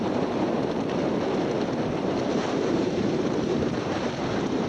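Gale-force wind buffeting the microphone, a loud, steady rushing noise.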